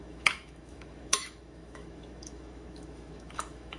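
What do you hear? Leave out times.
Metal spoon clinking against a glass bowl as souse is stirred in its brine: about ten separate sharp clinks at uneven intervals.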